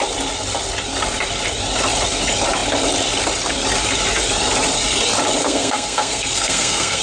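Tamiya Mini 4WD car with an Atomic-Tuned 2 motor running laps on a plastic track: a steady whir from the motor and gears with quick irregular clicks and clatters as the car strikes the track walls and joints.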